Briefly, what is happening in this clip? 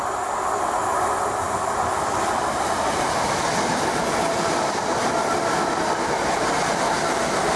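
Southern Class 377 Electrostar electric multiple unit approaching and passing.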